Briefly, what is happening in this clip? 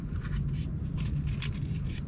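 Steady high-pitched chorus of insects.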